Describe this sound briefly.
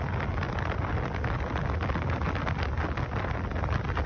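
Wind rush and road noise on a handlebar-mounted microphone from a Zero FX electric motorcycle riding at about 40 mph.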